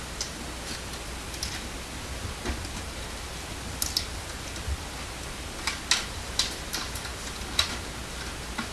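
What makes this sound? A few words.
packaging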